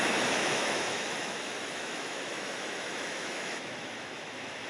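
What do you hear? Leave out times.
Ocean surf.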